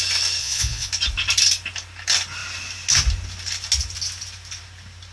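Small metal hardware (nuts and screws) jingling and clicking as it is handled on a wooden tabletop, a few separate sharp clicks with the loudest about three seconds in.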